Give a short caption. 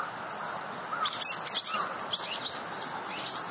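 A steady chorus of insects.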